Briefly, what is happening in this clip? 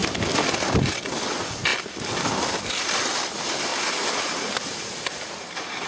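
Skis scraping and hissing over chopped spring snow during a downhill run, mixed with wind noise on the microphone, with a few sharp knocks along the way.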